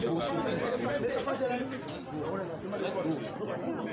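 Several people talking at once: overlapping, indistinct voices.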